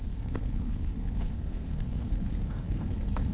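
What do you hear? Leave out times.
Steady low cabin rumble of an Airbus A340-600 on approach, heard from inside at a window seat: the noise of its four Rolls-Royce Trent 500 engines and the airflow, with a few faint ticks.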